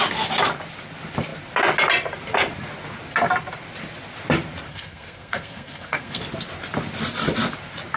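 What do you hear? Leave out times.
A hand saw cutting in several bursts of quick back-and-forth strokes, with a few sharp knocks in the pauses between.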